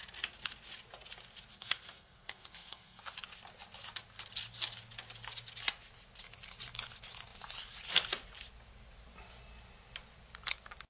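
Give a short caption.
Green cardstock, pleated into narrow segments, being creased tightly by hand: irregular crinkling with sharp crisp clicks of the paper as each fold is pressed down.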